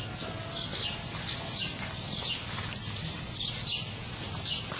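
Small bird chirping over and over: short high chirps, each dropping in pitch, about two or three a second, over a low outdoor rumble. A single sharp click comes near the end.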